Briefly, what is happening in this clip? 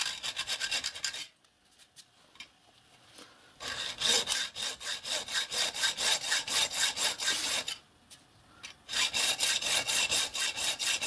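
Hand hacksaw cutting a metal block clamped in a bench vise, in quick back-and-forth strokes. The sawing comes in several runs broken by short pauses.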